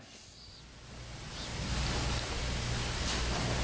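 Steady hiss with a low electrical hum, swelling up over the first two seconds and then holding steady: background noise of the sound system or recording in a pause between words.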